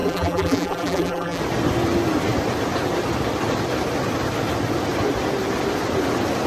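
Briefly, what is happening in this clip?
Steady rain falling on trees and leaf-strewn ground: a loud, even hiss that holds level throughout.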